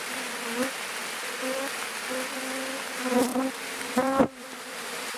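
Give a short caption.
A colony of honeybees buzzing in a dense, steady hum around their exposed wild comb, stirred up by the honey harvest.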